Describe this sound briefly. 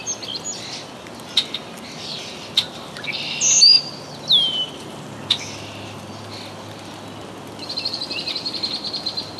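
Birds calling.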